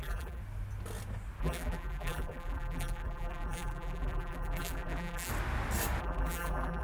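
Scattered clicks and light knocks of plastic and metal as the fuel flap lock solenoid is unscrewed and worked loose by hand from behind the trim panel, over a steady low hum.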